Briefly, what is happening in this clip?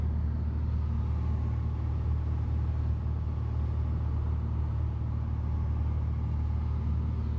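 Piper Dakota's single six-cylinder Lycoming O-540 piston engine and propeller droning steadily in flight, heard from inside the cabin.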